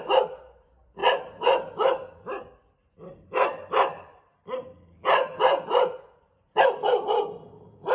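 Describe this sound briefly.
Thai Bangkaew dog barking over and over, in quick runs of several barks with brief pauses between them.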